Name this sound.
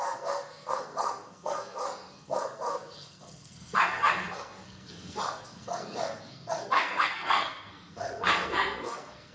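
dog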